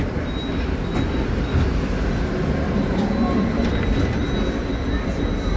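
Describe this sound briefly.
Hong Kong double-decker electric tram running on its rails: a steady rumble of the wheels on the track, with a thin high whine held through most of the stretch.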